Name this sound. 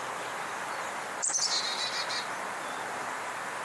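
songbird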